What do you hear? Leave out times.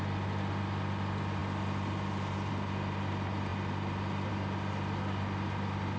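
Supercharged two-stroke Detroit Diesel 4-71 four-cylinder running steadily, driving a Frick sawmill's large circular head saw.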